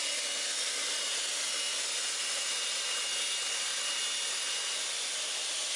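Handheld electric mixer running steadily at speed, its beaters whipping eggs in a stainless steel bowl: a loud, even motor whine with a thin high tone, slowing down at the very end.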